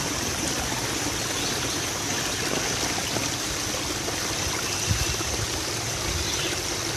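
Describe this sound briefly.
Small woodland creek trickling steadily over rocks.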